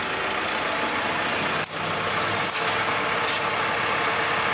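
Diesel engine of a John Deere excavator running steadily while the machine works its arm and bucket.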